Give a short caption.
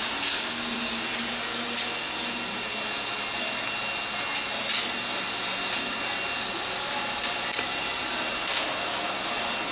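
Electric welding arc burning on a steel frame: a steady hiss with a few sharp pops spread through it.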